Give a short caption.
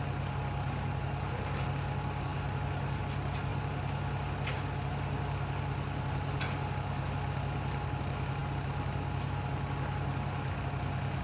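Tractor-driven threshing machine running at a steady speed through a long flat drive belt: a constant low engine drone with a steady higher hum, and a few sharp clicks now and then.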